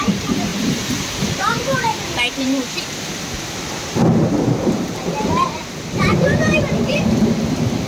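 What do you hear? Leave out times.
Heavy rainstorm: steady rain with strong gusty wind through the trees.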